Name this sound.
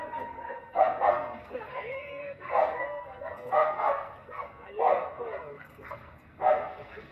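dog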